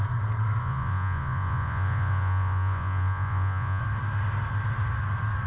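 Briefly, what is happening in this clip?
360 sprint car's V8 engine at racing speed, heard from the cockpit, its note dropping and rising again several times as the throttle is lifted and reapplied around the dirt oval.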